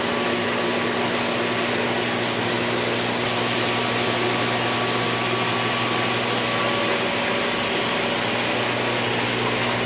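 Steady electric hum with an even hiss of running water over it: the water pump of an aeroponic cloner running and spraying through its nozzles into the reservoir.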